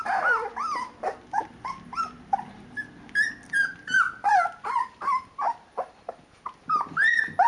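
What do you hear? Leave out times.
Litter of 16-day-old Rhodesian Ridgeback puppies whimpering and squeaking in many short, overlapping high calls, calling for their mother to feed them.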